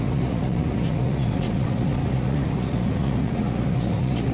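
Steady low hum of a supermarket's open refrigerated meat display case.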